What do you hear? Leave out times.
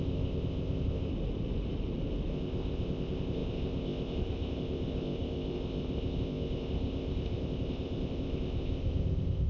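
Wind rushing over a camera mounted on the outside of a Volkswagen Polo 9N3 driving at speed, over a steady rumble of the car's engine and tyres.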